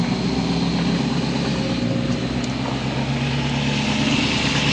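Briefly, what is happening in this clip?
Vehicle engine and road noise heard from inside a pickup truck's cab while driving.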